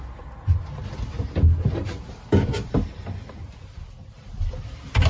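A wooden cabin door or partition in a boat's shower compartment being handled and pulled closed: a series of separate knocks and thumps, about six over a few seconds, the loudest about one and a half seconds in and again near the end.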